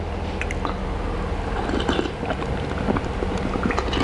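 Ice cubes clinking in a glass mug of iced water as it is lifted, then swallowing sounds as it is drunk near the end. There are scattered short clinks over a steady low hum.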